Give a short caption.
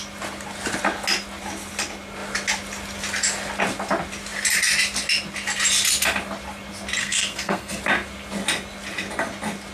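Small seashells clicking and clinking as they are handled and set down one by one on a shelf, in scattered sharp taps, some in quick little clusters, over a faint steady hum.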